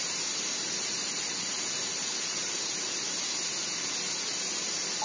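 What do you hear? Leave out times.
Steady high-pitched hiss, even and unbroken, with no other clear sound.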